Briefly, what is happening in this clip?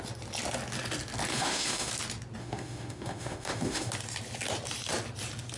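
Packaging being unwrapped by hand: clear plastic wrap crinkling and tearing, with sharp taps and knocks of a cardboard kit box being handled and opened.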